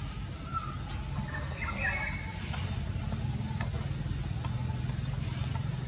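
Forest ambience: a steady low rumble with a steady high insect drone, and a few short bird chirps about a half to two seconds in.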